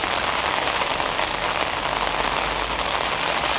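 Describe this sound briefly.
Rain falling steadily on floodwater, an even hiss.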